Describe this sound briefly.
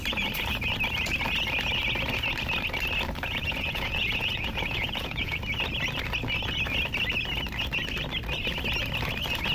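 A flock of domestic chicks peeping continuously: many high-pitched chirps overlapping in a steady, unbroken chorus.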